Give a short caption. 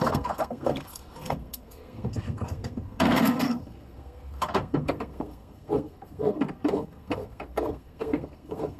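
Nuts being worked off a car's side trim panel with a metal T-handle wrench and gloved hands: irregular clicks, knocks and metal clinks, one briefly ringing, mixed with rustling of the plastic and carpeted trim.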